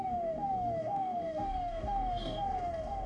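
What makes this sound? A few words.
ambulance siren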